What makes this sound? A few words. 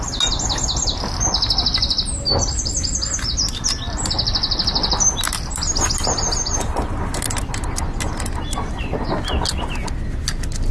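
chainsaw chain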